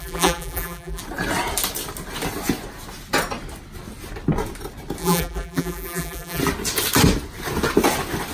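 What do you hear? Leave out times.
Cardboard shipping box being pulled and torn open by hand, with scraping, rustling and scattered knocks of the cardboard.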